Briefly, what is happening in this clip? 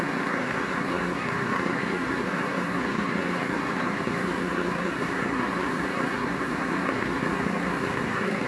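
Pressure washer running steadily while the deck is sprayed, an even, unbroken engine-like hum.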